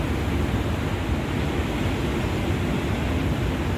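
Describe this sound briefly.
Steady rumbling ambient noise in a metro station with no train at the platform, unbroken by any distinct event.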